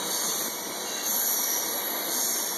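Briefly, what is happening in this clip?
Ethanol tank cars of a freight train rolling past.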